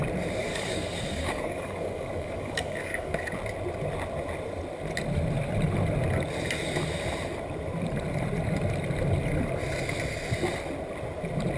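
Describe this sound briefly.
Scuba diver breathing through a regulator underwater.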